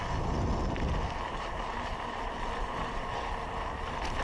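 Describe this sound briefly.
Wind and road noise from riding a bicycle on tarmac, picked up by a handlebar-mounted camera.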